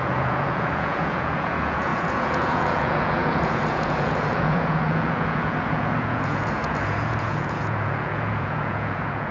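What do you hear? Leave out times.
Steady traffic noise from a multi-lane highway below a high balcony, cars and trucks running past with a shifting low engine hum.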